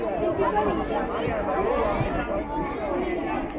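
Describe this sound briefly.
A group of children chattering at once, many voices overlapping into a babble with no single clear speaker.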